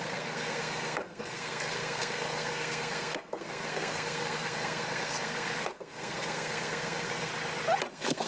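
Four sharp hammer blows, about two seconds apart, on a lifted slab of unreinforced concrete driveway, which breaks apart under these light blows. A backhoe's diesel engine idles steadily underneath.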